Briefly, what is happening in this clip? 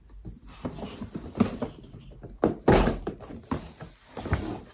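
Handling noise: scattered knocks, rubbing and light clatter as things are shifted and turned about.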